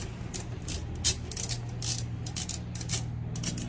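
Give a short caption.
Socket ratchet wrench clicking in short, uneven runs as its handle is swung back and forth on an engine bolt.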